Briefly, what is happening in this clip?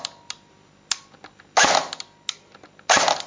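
ARES L1A1 SLR airsoft electric gun (AEG) firing semi-auto.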